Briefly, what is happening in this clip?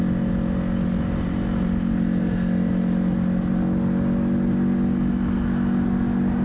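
Ducati Hypermotard 950 SP's 937 cc L-twin engine running at a steady pitch, the motorcycle holding a fairly constant speed.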